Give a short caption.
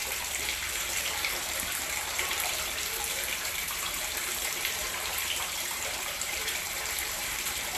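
Liquid melon jelly with grated melon pouring from a plastic measuring jug into a plastic ice-cream-stick mould, a steady splashing of liquid as the cavities fill.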